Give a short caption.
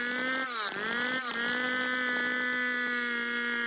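Stihl 070 two-stroke chainsaw running at high revs, ripping lengthwise through a squared timber block. Its pitch dips briefly and recovers several times as the cut loads the engine.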